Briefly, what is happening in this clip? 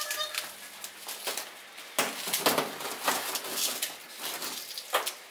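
Scissors snipping through hard strips of pulled white sugar candy, the cut pieces clicking as they drop onto a stainless-steel tray.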